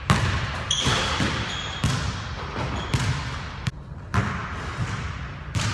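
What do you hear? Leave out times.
A basketball repeatedly bouncing and thudding on a hardwood gym floor during shooting practice, with sharp, irregularly spaced impacts echoing in the large hall.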